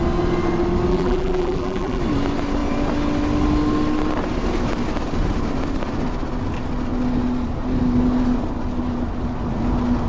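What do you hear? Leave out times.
Car engine heard from inside the car while lapping a race track under hard acceleration. Its pitch climbs slowly through each gear and drops sharply at the shifts.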